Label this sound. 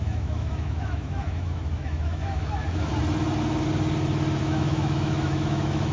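car engine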